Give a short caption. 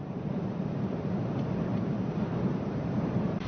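Steady low rumbling roar of a churning lava lake heard from the crater rim, swelling slightly.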